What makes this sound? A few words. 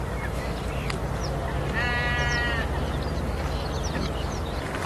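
sheep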